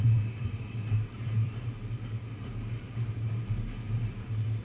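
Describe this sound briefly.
Steady low rumble and hum inside a New York City subway car as it runs, a continuous drone with no distinct events.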